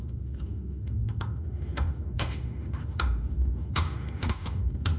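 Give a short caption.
Scattered light metallic clicks and clinks from hand tools and engine parts being handled, a few sharper knocks among them, over a steady low hum.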